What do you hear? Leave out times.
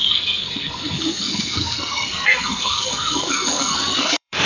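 Road traffic.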